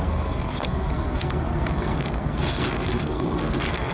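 Footsteps on lava-rock gravel: a few scattered clicks and scuffs over a steady low rumble.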